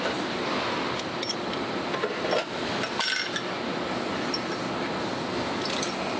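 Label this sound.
impact wrench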